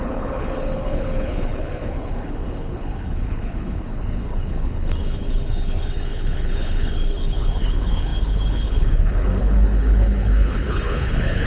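City street traffic: motor vehicles running past, with a heavier low rumble building in the second half as one passes close.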